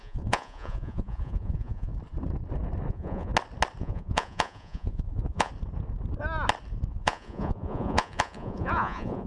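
Pistol shots from a .40 S&W EAA/Tanfoglio Witness Elite Match: about ten shots, one less than half a second in, then a fast run from about three and a half seconds in, several fired in quick pairs. A steady low rumble runs between the shots.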